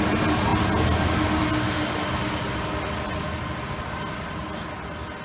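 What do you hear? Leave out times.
Freightliner Class 66 diesel-electric locomotive (EMD two-stroke V12) passing close with a freight train, its engine working with dark exhaust, plus the rumble of the train on the track.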